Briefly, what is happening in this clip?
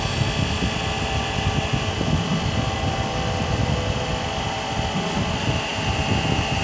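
Spiral slotting machine running steadily: its spindle motor whines at a constant pitch over a dense mechanical running noise as the small end mill cuts a spiral slot into a rotating metal tube.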